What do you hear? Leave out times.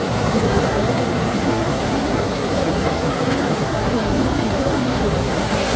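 Sea waves breaking and washing on the shore, with wind buffeting the microphone.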